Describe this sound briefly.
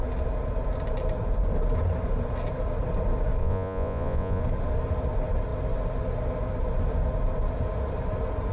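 Car driving along: a steady low rumble of engine and tyres on the road, with a constant hum over it.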